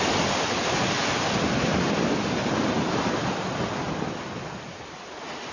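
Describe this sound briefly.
Rushing noise of wind and sea at the shore, with wind buffeting the microphone.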